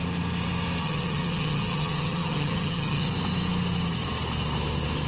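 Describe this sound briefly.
CAT 14H motor grader's diesel engine running steadily under load as the machine grades.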